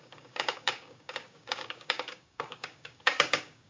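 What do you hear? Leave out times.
Small screwdriver backing screws out of the underside of a Sony Vaio laptop, with the screws picked out by hand: irregular clicks, ticks and light scraping.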